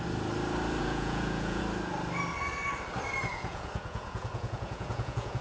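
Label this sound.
engine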